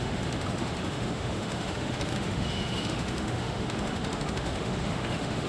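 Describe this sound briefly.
Water running steadily over rocks into a shallow bird-bath pool, with house sparrows and European starlings splashing as they bathe. A few brief high chirps are heard over the water.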